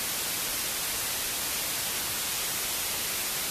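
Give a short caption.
Loud, steady hiss like static or white noise.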